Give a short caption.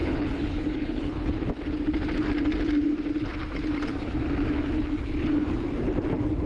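Giant Reign mountain bike descending a dirt and stone trail, heard from a camera mounted on the rider or bike: tyre and wind noise with the bike rattling, under a steady buzz.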